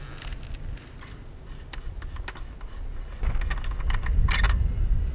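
Light clicks and scrapes of a short bolt-action rifle being handled after a shot, with a low rumble in the second half.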